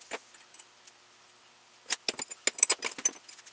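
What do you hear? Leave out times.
Small metal engine parts (pistons with connecting rods, crankshafts, gears) clinking and clattering as they are handled and set down on a hardboard workbench.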